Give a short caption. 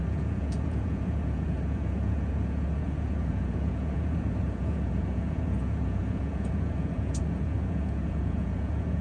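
Tractor engine running steadily under way.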